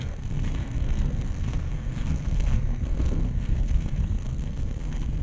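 Wind buffeting the microphone of a bicycle-mounted camera during a road climb, a steady low rumble with scattered faint clicks and rattles.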